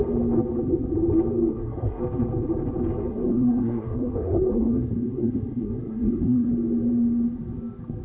Hill88 whistling railing, Headlands CA
rusted holes in an old railing become flutes in the wind
California, United States of America